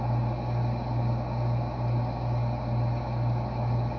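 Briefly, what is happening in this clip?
Refrigerator compressor running.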